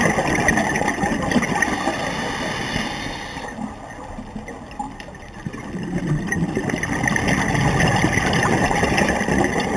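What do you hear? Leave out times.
Scuba diver breathing through a regulator underwater.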